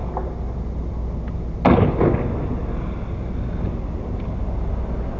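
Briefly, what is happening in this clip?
Skateboard on location.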